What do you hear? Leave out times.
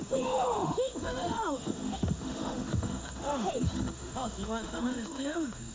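Human voices making wordless vocal sounds throughout, their pitch sweeping up and down in arcs.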